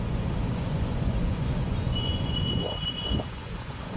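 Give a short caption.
Steady low roar of floodwater pouring through the many open crest gates of a large masonry dam's spillway, with wind buffeting the microphone.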